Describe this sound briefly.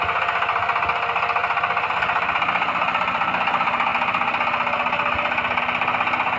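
Hammer mill grinding corn into meal, driven by a 24 hp single-cylinder diesel engine running steadily.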